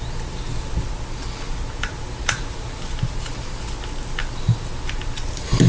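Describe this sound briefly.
Scattered small clicks and taps of metal on metal as a mini screwdriver and the bail arm parts are worked onto a spinning reel's rotor.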